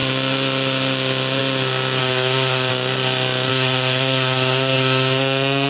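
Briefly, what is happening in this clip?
Portable fire pump's small engine running steadily.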